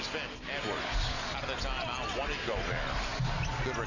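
A basketball being dribbled on a hardwood arena court, heard through a TV game broadcast, with arena crowd noise behind it.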